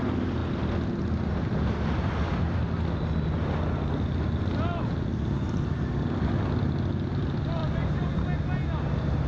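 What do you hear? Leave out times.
Honda Valkyrie F6C's flat-six engine running under way on the road, its pitch rising and falling gently with the throttle, among the engines of other motorcycles riding close by.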